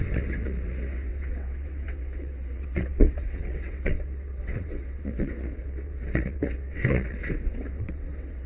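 Scattered, irregular knocks and clunks over a steady low hum.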